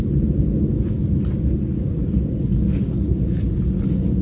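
Soft rustling and scattered light clicks of camping cook gear being packed into a fabric pouch by hand, over a steady low rumble.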